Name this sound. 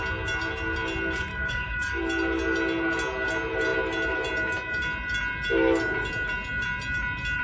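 train horn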